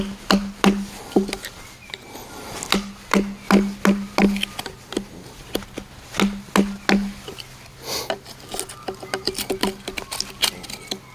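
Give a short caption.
A chisel being struck to chop a mortise in a timber post.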